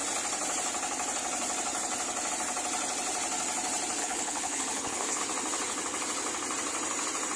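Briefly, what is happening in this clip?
A small tractor's single-cylinder diesel engine runs steadily, driving a large circular saw blade that rips lengthwise through a log, with a continuous high-pitched cutting hiss over the engine clatter.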